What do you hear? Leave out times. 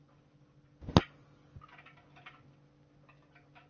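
Wire whisk clicking and tapping against a clear mixing bowl as it stirs a thin rice-flour batter, in light, irregular ticks.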